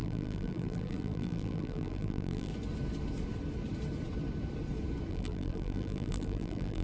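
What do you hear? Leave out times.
Cabin noise inside a Boeing 737-800 taxiing, its CFM56-7B26 turbofans running at low taxi thrust as a steady rumble.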